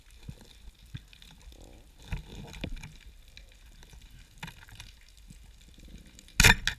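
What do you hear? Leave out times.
Underwater sound through a diver's camera housing: a low, steady wash with scattered faint crackling clicks.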